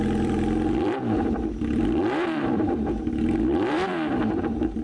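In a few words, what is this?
motorcycle engine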